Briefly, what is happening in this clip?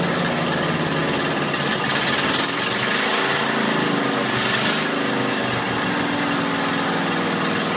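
A 1986 Ford F-250's engine running at the tailpipe while still cold after sitting unused, smoking.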